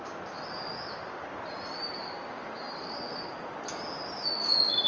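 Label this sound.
bird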